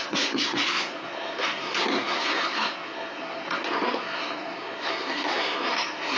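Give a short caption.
Scattered light clicks and taps of button mushrooms being picked out of a plastic tray and set down on a plastic cutting board, with a kitchen knife in hand.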